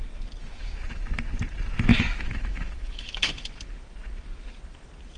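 A deer carcass being dragged over the gunwale of an aluminium canoe: a heavy thump about one and a half seconds in, then a short, sharp scraping clatter a second later, over a steady low rumble.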